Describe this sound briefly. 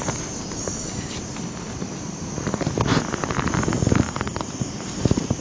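Gas canister stove burner burning with a steady high hiss.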